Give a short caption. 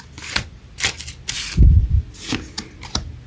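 Pokémon trading cards flipped one at a time in the hand, each card slid from the front of the stack to the back with a short papery flick, a dozen or so times at an uneven pace.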